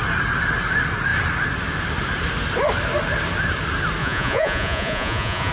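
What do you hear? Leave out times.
Steady low rumble of street traffic.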